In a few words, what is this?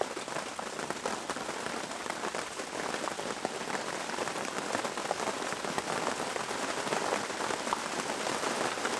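rain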